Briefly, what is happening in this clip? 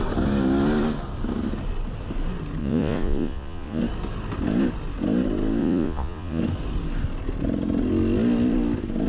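Dirt bike engine revving hard and easing off again and again as the bike is ridden fast along a trail, the pitch climbing and falling with the throttle.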